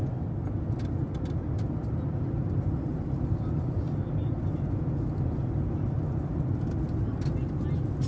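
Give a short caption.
Steady, loud low rumble of a Boeing 787-10's cabin noise at cruise altitude, the constant roar of airflow and engines heard from an economy seat. A few faint clicks sit over it.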